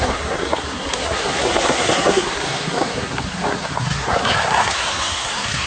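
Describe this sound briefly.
Sea waves washing and wind buffeting the microphone, with a jet ski's engine running as it circles close by.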